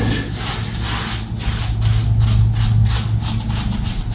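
Paint brushing on a wall: a 1-inch square polyester paintbrush rubbing back and forth in short, even strokes, about three a second.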